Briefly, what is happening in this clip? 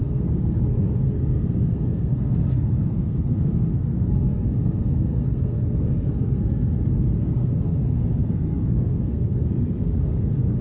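Cabin noise of an Airbus A319 with IAE V2500 engines in flight: a steady, low rush of airflow and engine noise, with faint steady hums.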